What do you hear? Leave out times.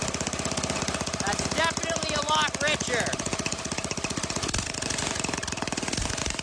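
Single-cylinder small go-kart engine running with rapid, even firing. It has just been fitted with a larger carburettor jet and is running rich.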